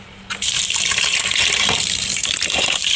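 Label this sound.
water tap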